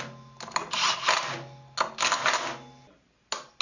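Cordless drill/driver spinning down the rear sprocket bolts on a motorcycle wheel hub in about four short bursts of motor hum and rattle. Two sharp clicks of tool metal follow near the end.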